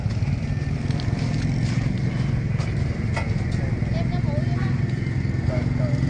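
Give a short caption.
Indistinct voices of people talking at a distance over a steady low hum.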